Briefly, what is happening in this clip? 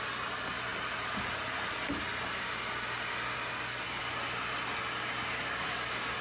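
Vacuum cleaner running steadily, its hose nozzle sucking dirt and debris off a golf cart's empty battery tray.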